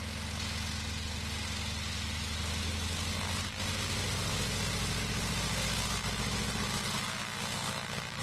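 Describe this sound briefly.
North American SNJ-6 Texan's Pratt & Whitney R-1340 nine-cylinder radial engine running on the ground, propeller turning.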